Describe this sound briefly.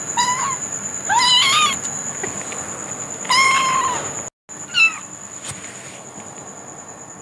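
Domestic cat and kittens meowing.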